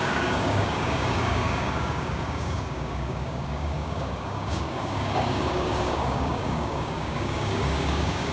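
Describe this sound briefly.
Avian Brands paint mixing machine running, spinning a can of freshly tinted paint with a steady mechanical rumble.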